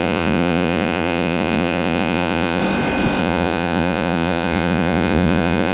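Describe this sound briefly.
Air-conditioner outdoor units running: a steady whir and hum with a few constant tones.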